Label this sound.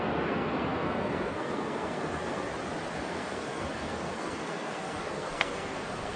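stream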